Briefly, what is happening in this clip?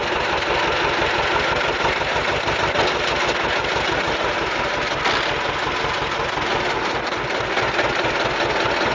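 Zetor tractor fitted with a Vladimirets two-cylinder air-cooled diesel engine, running steadily with an even low beat of firing strokes.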